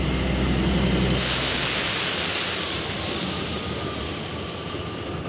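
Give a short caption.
Narrow-gauge diesel locomotive NDM5 810 passing close by.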